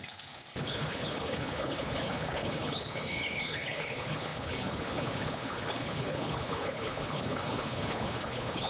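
Oil sizzling steadily in a wok as tomatoes, cumin and chilli fry, starting about half a second in. A few short bird chirps sound faintly behind it.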